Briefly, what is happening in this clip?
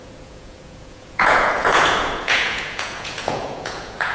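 Table tennis ball clicking off rackets and the table in several short rallies, quick series of sharp ticks separated by pauses.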